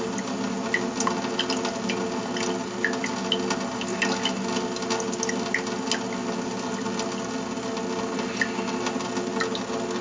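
Tap water running steadily into a stainless-steel sink, with occasional small drips and splashes.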